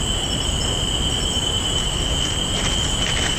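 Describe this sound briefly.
Nocturnal forest insect chorus: two steady, shrill high-pitched trills over a low hiss, with a few faint ticks.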